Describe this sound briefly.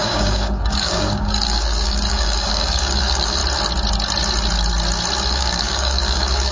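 Demolition derby car's engine idling loudly through open vertical exhaust stacks poking up through the hood, heard from close above them.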